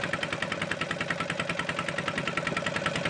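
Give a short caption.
Small wooden fishing boat's engine running steadily under way, with a fast, even chugging.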